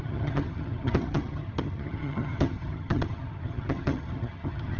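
Fireworks display: aerial shells bursting in a rapid, irregular series of sharp bangs, about a dozen in five seconds, over a continuous low rumble.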